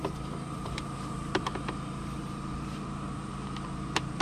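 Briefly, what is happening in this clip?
An engine idling steadily, a constant hum with several pitched tones over a low rumble, with scattered light clicks and taps.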